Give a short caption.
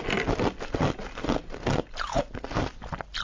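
Ice cubes bitten and chewed close to a clip-on microphone.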